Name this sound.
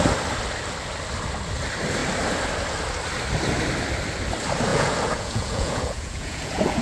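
surf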